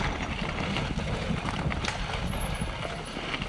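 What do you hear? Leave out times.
Mountain bike tyres rumbling and knocking over the slats of a wooden boardwalk, with the bike rattling and wind buffeting the microphone.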